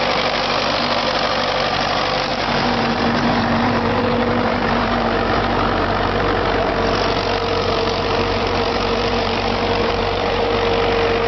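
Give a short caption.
Belarus MTZ-82 tractor's four-cylinder diesel engine running under load as the tractor pulls through deep snow, with steady diesel clatter.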